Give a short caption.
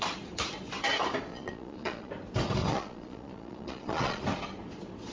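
Close-up eating sounds: bites and chewing of crispy breaded fried food, mixed with irregular sharp clicks and clinks of tableware.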